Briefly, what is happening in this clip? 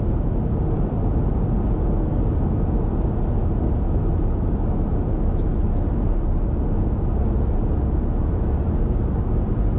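Steady low rumble of a car's tyres and engine at highway speed, heard from inside the cabin.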